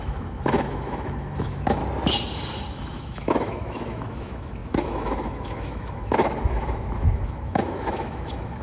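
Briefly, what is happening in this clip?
Tennis rally on a hard court.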